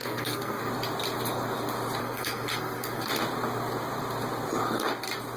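Small plastic action figures being handled, giving scattered light clicks and rustles with a few sharper clicks now and then, over a low steady hum.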